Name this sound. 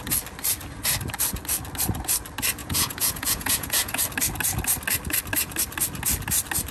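scraping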